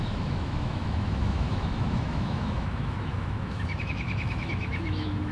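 Outdoor park ambience: a steady low rumble of distant traffic, with a bird singing a quick trill of chirps a little past the middle and a short low steady tone near the end.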